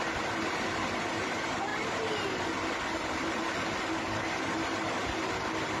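Steady hiss and low hum of aquarium aeration, with air bubbles streaming up through the water.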